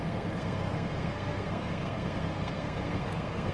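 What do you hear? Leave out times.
Steady low mechanical hum inside a truck cab.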